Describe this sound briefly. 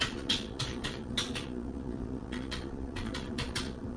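Typing on a computer keyboard in short runs of keystrokes, with pauses between them, over a steady low hum.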